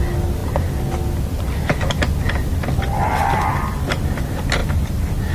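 Scattered light clicks and taps of the chrome tank dash console on a Harley-Davidson Softail being handled and set in place on the fuel tank, with a brief soft rustle about halfway and a quick cluster of clicks near the end.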